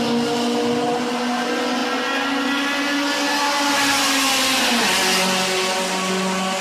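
Racing hatchback's engine at full throttle passing close by: its note climbs slightly as it approaches, then drops in pitch as it goes past about four and a half seconds in, and carries on at the lower pitch.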